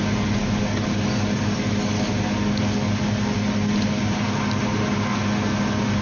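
Steady, even mechanical hum, such as a kitchen appliance or fan motor running, with a few faint clicks from the meat being handled on a plastic cutting board.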